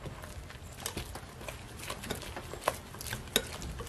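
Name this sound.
dough mixing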